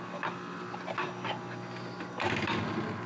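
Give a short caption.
A few light clicks.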